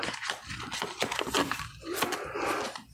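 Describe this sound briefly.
Clear plastic binder pocket pages crinkling and rustling, with irregular light clicks, as trading cards are slid into the sleeves.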